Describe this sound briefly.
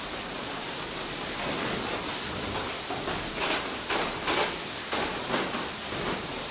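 Interior of a water mill: a steady rush of running water, with irregular knocks and clunks from the mill's workings.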